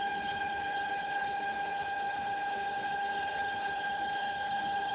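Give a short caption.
Stepper motor driving a Hobbymat MD65 / Prazi SD300 lathe's lead screw, running at a steady high whine of several held pitches as it moves the carriage back to the zero position.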